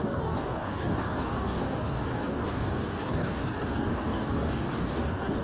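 Automatic cartoning machine running, packing glazed curd-cheese bars one at a time into cardboard cartons: a steady, dense mechanical clatter with fast ticking.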